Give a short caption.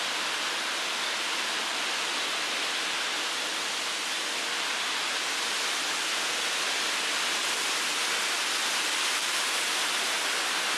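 A steady, even rushing noise with little bass and no separate sounds standing out.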